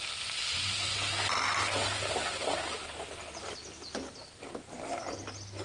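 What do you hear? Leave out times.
Butter sizzling and bubbling in a metal saucepan.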